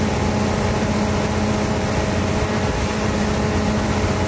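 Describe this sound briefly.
A ship's emergency diesel generator running steadily under load during its on-load test: a loud, constant engine drone with a steady whine over it.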